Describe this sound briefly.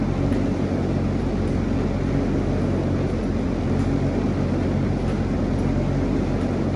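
Skating treadmill running steadily under a skater: a low motor hum and the rush of the moving belt, with faint regular ticks as the skate blades stride on the belt.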